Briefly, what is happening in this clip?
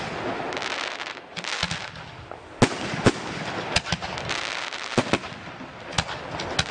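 Italian cylinder firework shells bursting overhead.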